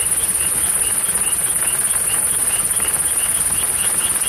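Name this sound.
insect chorus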